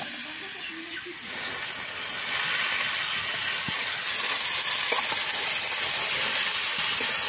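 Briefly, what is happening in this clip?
Goat meat pieces frying in hot oil in a metal kadai, sizzling, with a metal spatula stirring and scraping against the pan.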